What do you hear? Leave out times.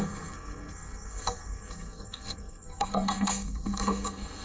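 Sharp plastic clicks and taps from rubber loom bands being stretched and snapped onto the pegs of a plastic band loom.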